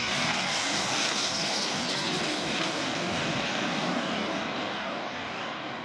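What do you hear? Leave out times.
Boeing C-17 Globemaster III's four turbofan jet engines on landing, growing steadily louder as the aircraft approaches, with a high whine that drops in pitch as it passes.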